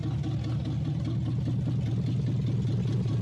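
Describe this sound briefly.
An engine running steadily at a low, even pulsing beat, like a vehicle idling or moving slowly.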